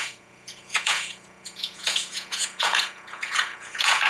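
Clicks and taps of a plastic makeup contour palette being handled, about half a dozen sharp separate knocks, the loudest near the start and near the end.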